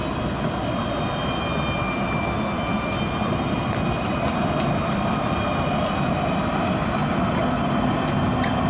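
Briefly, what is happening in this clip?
Alstom Citadis tram running past on its tracks.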